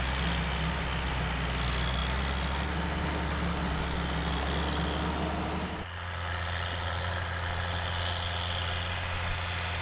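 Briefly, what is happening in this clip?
Fendt 920 Vario TMS tractor's MAN six-cylinder diesel running steadily under load while pulling a disc harrow, a deep drone.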